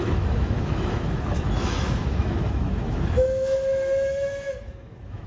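Steam locomotive of the Alishan Forest Railway: a loud rushing noise of the running train, then a single steady steam-whistle blast of about a second and a half, a little past halfway through.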